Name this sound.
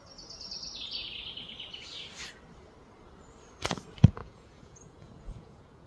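bird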